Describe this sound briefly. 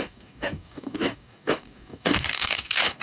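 Butter biscuit being bitten and chewed.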